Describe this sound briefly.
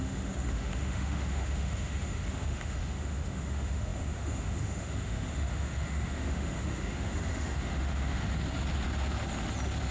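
Loaded lorry's diesel engine running low and slow as the truck creeps over a potholed road, growing gradually louder as it comes closer.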